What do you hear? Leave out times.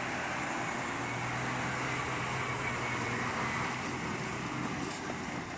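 Dodge stake-bed truck's engine running under load as the truck drives through deep mud, getting louder as it comes close.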